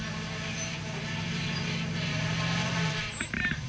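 Rock-crawler buggy's engine working under load as it climbs a near-vertical rock face, growing louder for about three seconds, then easing off briefly just past three seconds in before picking up again.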